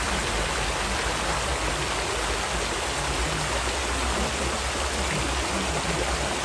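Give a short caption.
Small spring-fed waterfall falling in thin, rain-like strands off a moss-covered rock ledge hung with icicles, splashing steadily into a pool below.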